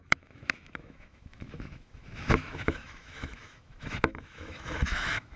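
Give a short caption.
Water and wind noise around a fishing kayak on open sea, heard close on the kayak's mounted camera: scattered knocks and clicks of gear against the hull.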